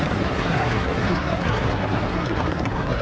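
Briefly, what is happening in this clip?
Heavy wind rush on the GoPro's microphone from an Infiniti G37S's V6 at track speed.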